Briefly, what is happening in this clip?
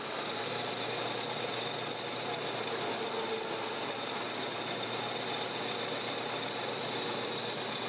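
Tractor-driven fodder chopper running flat out on green maize: a steady high whine from the cutter head over the tractor engine's drone.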